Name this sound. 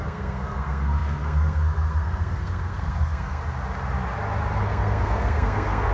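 traffic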